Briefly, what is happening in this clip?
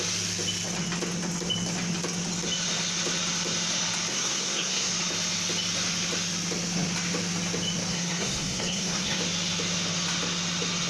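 Automatic transformer core-insertion and taping machine running: its vibratory bowl feeders hum steadily while the small cores and bobbins in them make a constant rattling hiss.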